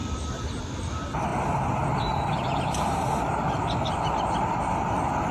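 Steady rumble of distant jet aircraft, which gets louder and fuller about a second in.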